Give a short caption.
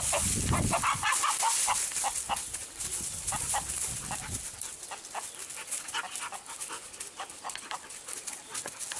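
A rooster clucking and a German Shepherd puppy panting while they square off.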